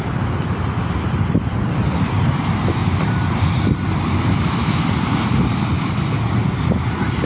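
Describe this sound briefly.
Wind buffeting the phone's microphone in a steady low rumble, over the wash of surf breaking against the rocks.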